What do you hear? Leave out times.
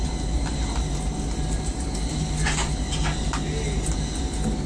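Guinea pigs and a rabbit chewing leafy greens: scattered faint crunches and clicks.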